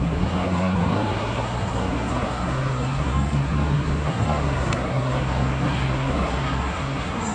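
Motor traffic noise: a low steady engine hum over road rumble that swells at the start and eases off near the end. A short high whistle-like note comes just before the end.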